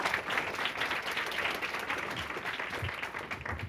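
Audience applauding, the clapping tapering off near the end.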